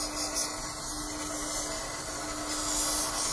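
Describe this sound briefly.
Bench grinder running with a steady motor hum while a thin shiny metal strip is held against the wheel, giving an uneven grinding hiss. The cut edges are being ground level and smooth.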